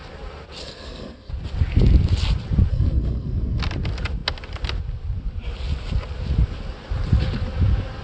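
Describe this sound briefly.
Honey bees buzzing steadily around an open hive box, over a low rumble of handling.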